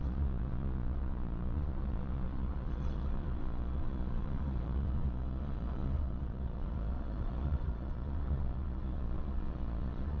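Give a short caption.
Steady low rumble of a car travelling at highway speed, tyre and engine noise heard from inside the cabin.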